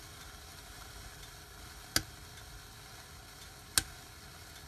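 Fireplace fireworks burning in the hearth with a low steady rumble, and two sharp cracks a little under two seconds apart near the middle.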